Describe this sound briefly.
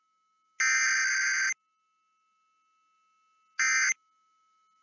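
Emergency Alert System SAME data bursts over FM radio for a Required Weekly Test.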